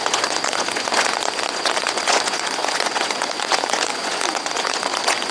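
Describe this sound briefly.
Steady rain falling, a dense hiss thick with the pattering of individual drops close by. A thin, steady high-pitched tone sits underneath throughout.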